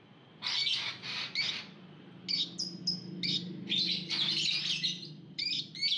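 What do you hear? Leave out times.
A group of Fischer's lovebirds calling in a cage.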